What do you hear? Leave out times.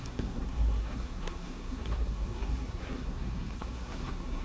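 A person chewing a bite of cinnamon pastry with the mouth closed, with scattered faint crackly clicks.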